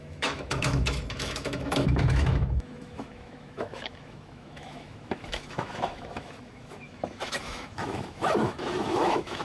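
Keys and a door lock clicking and rattling, ending in a heavy thunk about two and a half seconds in; then scattered clicks and rustling as a nylon backpack is handled and its front pocket opened.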